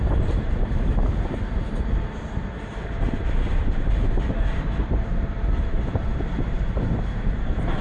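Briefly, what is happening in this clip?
Wind buffeting the microphone high up in the open air, a loud, fluctuating low rumble.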